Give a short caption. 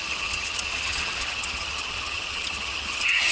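Nylon cast net being shaken out by hand: its weighted edge clicks and rattles and small fish patter onto the stones.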